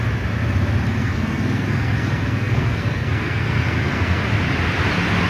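Steady low background rumble, with no cat calls in it.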